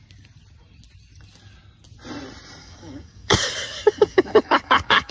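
Birthday candles being blown out: a soft breathy puff, then a strong blow about three and a half seconds in, followed by a quick run of about ten short, sharp sounds over a second and a half.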